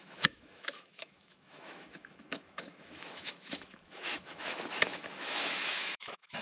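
Circlip pliers working a circlip out of a motorcycle front wheel hub: scattered sharp metal clicks and scraping of the plier tips against the circlip and the bearing bore.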